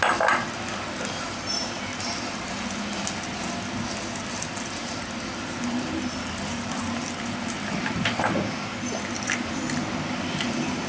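A hand mixing wet cornflour and rice-flour batter in a glass baking dish. A few sharp clicks come through: two close together near the start, one about two-thirds through and two near the end.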